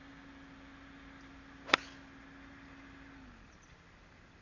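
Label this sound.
golf club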